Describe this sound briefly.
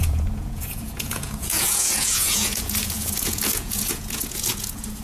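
Plastic shrink-wrap film being peeled and torn off a vinyl LP jacket, crinkling and crackling.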